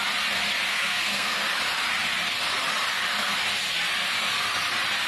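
Philips FC8474 1800-watt bagless cylinder vacuum cleaner running, a steady loud rushing hiss of suction as its brush nozzle is drawn over a cloth cover. The sound cuts off suddenly near the end.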